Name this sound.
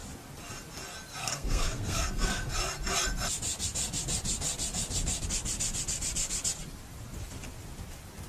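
hacksaw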